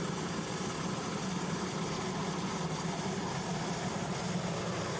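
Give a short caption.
Lima Shay geared steam locomotive working hard under a log train as it approaches, its exhaust and running gear growing steadily louder.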